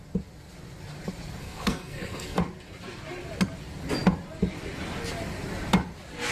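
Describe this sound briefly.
Butcher's cleaver chopping beef on a wooden stump block: about a dozen sharp, irregular chops, with short pauses while the pieces are turned.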